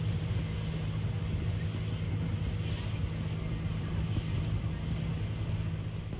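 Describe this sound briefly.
Small tour boat under way: its engine running steadily with a low hum, and wind buffeting the microphone.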